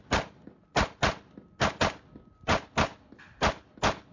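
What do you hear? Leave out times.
AK-pattern rifle fired semi-automatically, ten sharp shots in five quick pairs, emptying a 10-round magazine.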